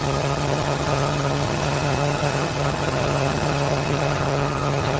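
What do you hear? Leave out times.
Tractor diesel engine running steadily while it pulls a land plane over a gravel driveway, with a thin steady whine above the engine note.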